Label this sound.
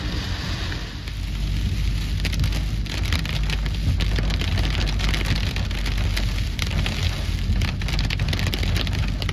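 rain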